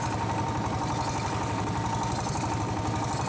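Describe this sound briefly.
Engine of a long, narrow wooden long-tail boat running steadily under way, with a rapid, even chugging beat.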